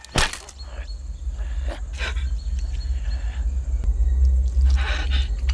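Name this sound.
fight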